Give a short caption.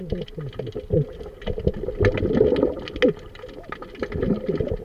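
Muffled underwater sound through a submerged camera: scattered sharp clicks and knocks over a faint steady hum.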